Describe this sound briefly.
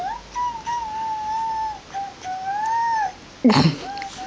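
A young child's high-pitched, drawn-out squealing vocalisations, several long arching notes in a row.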